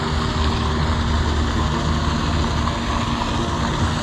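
Fish-stocking truck's engine idling, a steady low hum.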